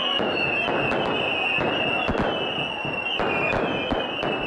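Aerial fireworks bursting in quick succession: sharp bangs, two or three a second, over a steady high whistle.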